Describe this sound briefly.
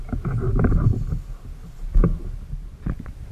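Water lapping and slapping against the hull of a small boat over a steady low rumble, with scattered knocks and clicks throughout and a few louder swells of splashing noise.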